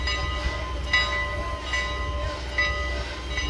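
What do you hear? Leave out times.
Steam locomotive No. 89, a 2-6-0, running slowly tender-first with a steady rumble and a faint regular beat.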